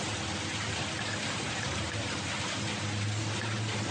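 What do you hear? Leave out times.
Kitchen knife paring the skin off a breadfruit on a wooden cutting board: scattered small clicks and taps of the blade over a steady hiss.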